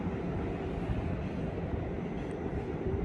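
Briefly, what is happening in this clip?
Kawasaki R211A subway car running at speed on the express track through the tunnel, heard from inside: a steady loud rumble of wheels and running gear.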